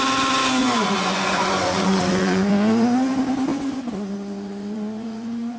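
Rally car engine accelerating away on a gravel stage, shifting up twice and growing fainter as it goes. The sound cuts off abruptly near the end.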